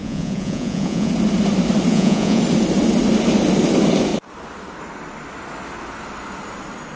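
Tram passing directly underneath, a rumble of wheels on rail that builds to its loudest and then cuts off abruptly about four seconds in. After that, a quieter steady rumble of a tram approaching along a street track.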